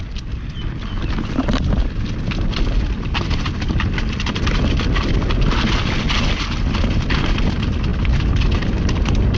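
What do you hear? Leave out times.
Mountain bike descending a rough downhill trail: wind buffeting the microphone and tyres rumbling over dirt and rocks, with many sharp clatters from the bike as it hits bumps.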